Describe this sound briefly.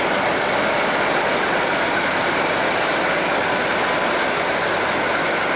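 Class 47 diesel-electric locomotive.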